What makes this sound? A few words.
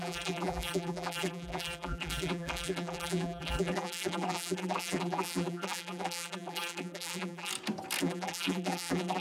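ratchet wrench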